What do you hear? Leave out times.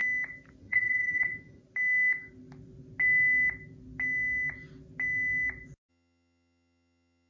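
Honeywell Lyric alarm control panel sounding its entry-delay warning.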